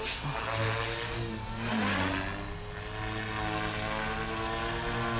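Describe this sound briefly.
Align T-Rex 450 Pro electric RC helicopter in flight: the whine of its motor and main rotor, the pitch dipping and rising as it manoeuvres.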